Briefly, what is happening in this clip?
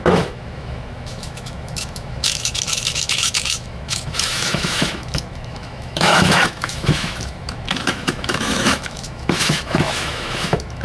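A corrugated cardboard shipping box being handled and opened: a snap-off utility knife slitting the packing tape, with cardboard scraping and tearing in irregular bursts. Sharp knocks.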